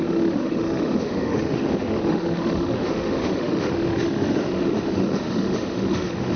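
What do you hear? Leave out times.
Freight train tank cars and covered hoppers rolling past at close range: a steady, loud rumble of steel wheels on rail with clickety-clack as the wheels cross rail joints.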